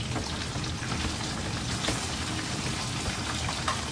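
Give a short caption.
Food sizzling in a frying pan on a gas stove: a steady hiss with many fine crackles, and a few slightly sharper clicks.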